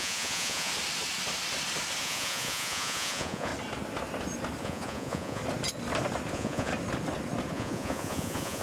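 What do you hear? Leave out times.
Antique steam traction engines.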